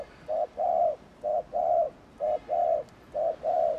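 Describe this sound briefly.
Spotted dove giving its rapid 'gù' coo.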